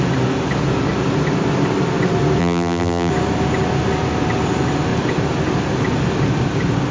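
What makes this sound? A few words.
car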